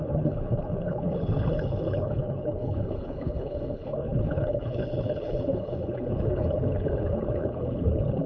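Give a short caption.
Underwater sound of a scuba diver breathing through a regulator.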